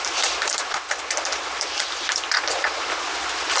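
Tightening the forward-lean adjustment screw on a snowboard binding's highback with a tool: a run of small, irregular clicks and ticks, the loudest about a second in.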